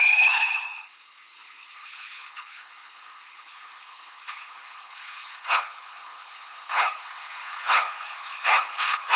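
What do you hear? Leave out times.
Sound decoder of a model ÖBB class 52 (BR 52) steam locomotive, heard through its small speaker with no low end.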